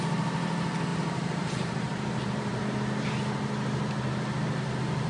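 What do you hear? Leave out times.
50 kVA diesel generator set in a super-silent soundproof canopy running steadily: a low, even hum, heard from several metres away. A few faint clicks sound over it.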